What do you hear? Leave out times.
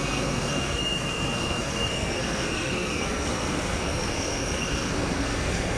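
Steady jet turbine noise on an airport apron: a loud, even rush with a constant high whine.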